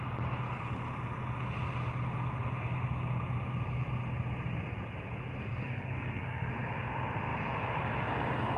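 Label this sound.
traffic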